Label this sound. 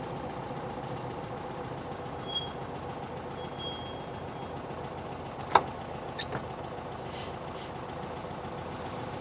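car engine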